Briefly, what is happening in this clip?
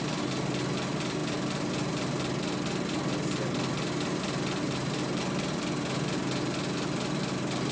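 Scania OmniDekka double-decker bus's diesel engine idling steadily, heard from inside the upper deck.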